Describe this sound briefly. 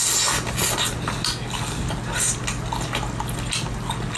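Close-miked eating sounds: biting into and sucking meat from a cooked lobster tail, with wet slurping bursts and a few sharp clicks of shell.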